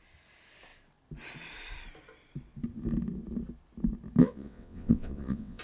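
Handling noise on a microphone: a brief rustle, then low rumbling broken by several sharp knocks as the mic is taken and adjusted.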